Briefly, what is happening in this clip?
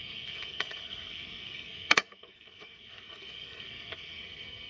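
Steady high-pitched drone of insects outdoors.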